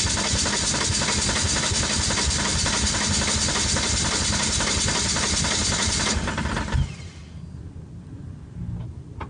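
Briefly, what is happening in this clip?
1998 Volvo V70 T5's turbocharged five-cylinder engine being cranked over by its starter in five attempts with short pauses between them.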